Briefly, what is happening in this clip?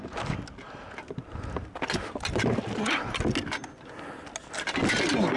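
Knocks and clatter of gladiator armour and a shield moving close to the microphone, scattered irregularly, with voices talking and calling out around them.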